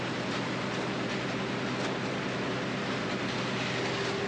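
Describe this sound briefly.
Frick circular sawmill running while sawing poplar boards: a steady machinery hum from the mill's drive and carriage.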